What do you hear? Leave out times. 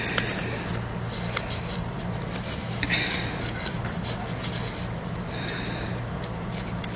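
Small slips of paper being folded and creased by hand, with light rustling and occasional crisp clicks, over a faint steady low hum.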